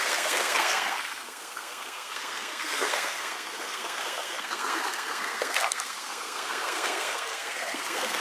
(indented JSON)
{
  "title": "waves of Nida, binaural sea",
  "date": "2011-11-16 13:28:00",
  "description": "binaural recording of soft sea waves",
  "latitude": "55.30",
  "longitude": "20.97",
  "timezone": "Europe/Vilnius"
}